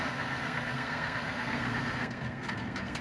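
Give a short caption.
Diesel farm machinery running through several shots of a maize silage harvest: a Claas Jaguar 870 forage harvester and a John Deere tractor hauling a silage trailer.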